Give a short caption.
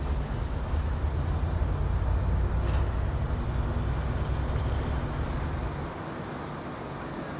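Fire truck engines running as a line of fire trucks drives slowly past, a low rumble that swells and fades with each truck.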